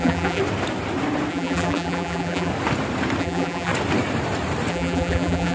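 Light rain falling on foliage: a steady patter with scattered small drop taps, one louder tap about one and a half seconds in.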